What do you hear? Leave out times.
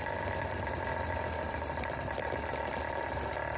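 80cc two-stroke motorized-bicycle engine (Wildcat PK80) running steadily under way.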